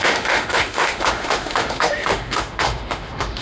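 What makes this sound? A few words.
applause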